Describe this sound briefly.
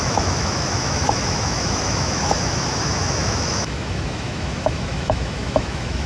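A cleaver chopping carrot on a wooden board.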